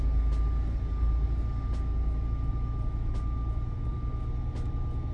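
Semi-truck's diesel engine running with a steady low rumble inside the cab, its tyres rolling on a wet, salted road. A thin, steady high whine and scattered light ticks sit over it.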